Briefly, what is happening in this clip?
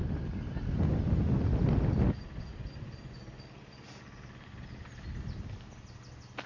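Wind buffeting the camcorder's microphone: a heavy, gusting low rumble that swells and eases.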